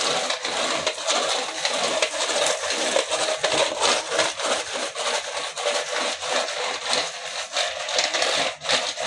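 Green plastic handheld roller brush sweeper rubbed back and forth over a ridged door mat in quick repeated strokes, its brushes sweeping up rice grains.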